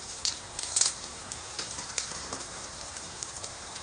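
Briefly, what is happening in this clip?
Crackling-fire ambience.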